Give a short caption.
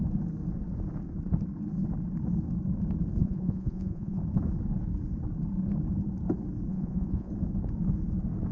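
Steady wind and rolling rumble picked up by a GoPro action camera's microphone while a bicycle rides along a paved path.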